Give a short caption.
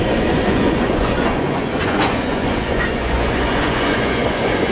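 Freight cars of a passing freight train rolling by close at hand: a steady rumble and clatter of steel wheels on the rails.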